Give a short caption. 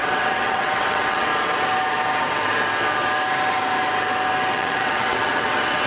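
Tortilla-making machinery (dough mixer and tortilla press with its conveyor) running: a steady mechanical drone with several whining tones held at an even pitch.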